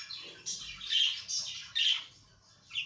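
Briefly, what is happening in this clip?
Several budgerigars chattering: a dense, continuous run of quick warbles, chirps and squawks.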